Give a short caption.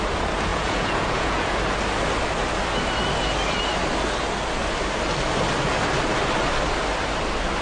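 Wind and small choppy waves on shallow sea water: a steady rushing wash that swells and eases gently.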